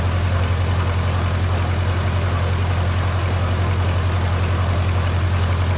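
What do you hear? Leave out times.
Small antique tractor's engine running steadily as the tractor drives along, a constant low drone.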